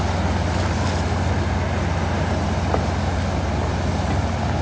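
Boat engine running steadily with a constant low drone, under wind and water noise.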